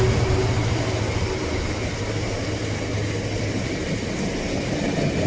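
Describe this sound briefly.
Long rake of cement tank wagons rolling past on steel wheels and rails.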